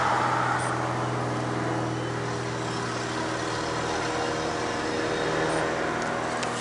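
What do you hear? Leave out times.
Cessna light propeller plane flying over, its engine and propeller humming steadily.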